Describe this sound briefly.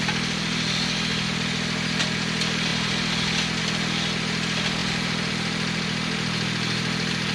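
Kubota U15-3 mini excavator's three-cylinder diesel engine running steadily while the machine digs, with scattered knocks and scrapes of bucket and stones.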